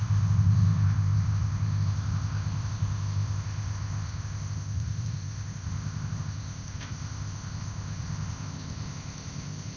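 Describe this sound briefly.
1959 Chevrolet fire truck's engine running as the truck drives off.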